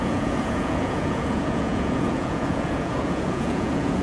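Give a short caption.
Tobu 634-type Skytree Train electric railcar running away along the track: a steady low rumble.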